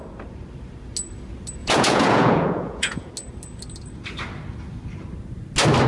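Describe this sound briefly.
Ruger SR45 pistol firing .45 ACP rounds in an indoor range.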